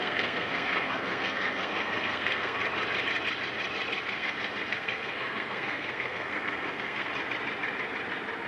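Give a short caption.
Diesel freight locomotive working under power as it pulls a train of tank cars past.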